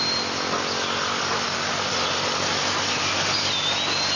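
Outdoor treetop ambience: a steady hiss of insects and rustling leaves, with a thin, high whistled bird note near the start and again near the end.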